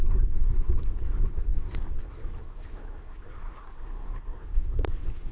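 Wind buffeting the microphone: a low, gusty rumble that eases off midway and picks up again, with a single sharp click about five seconds in.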